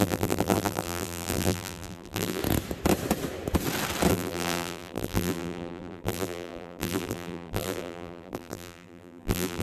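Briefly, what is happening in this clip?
Fireworks firing in quick succession: shots and aerial bursts with crackling stars, going almost without a break and dipping briefly a few times.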